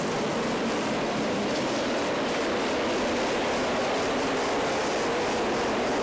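A field of NASCAR Sprint Cup stock cars' V8 engines running together on the track: a loud, steady din.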